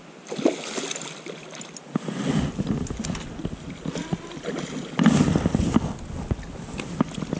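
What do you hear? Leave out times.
Hooked steelhead splashing and swirling at the surface of a river as it is played on a spinning rod, with water sloshing around the angler.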